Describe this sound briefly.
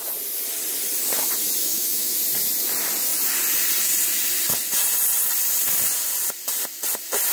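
Plasma cutter cutting sheet steel.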